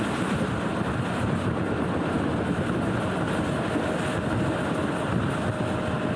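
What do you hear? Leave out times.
Passenger train running steadily at speed, heard from aboard a coach: continuous rumble and wheel clatter on the rails.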